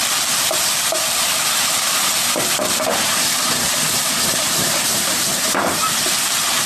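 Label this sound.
frying pan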